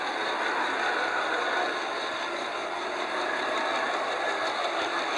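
Scratchbuilt gauge-one model tram running along the track, its two small battery-driven electric motors and gearing whirring steadily with the wheels rolling on the rails.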